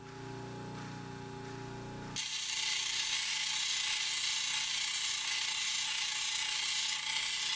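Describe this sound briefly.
Labradorite stone held against a wet, spinning 100-grit diamond flat-lap disc, a steady grinding hiss as the cabochon's dome is shaped.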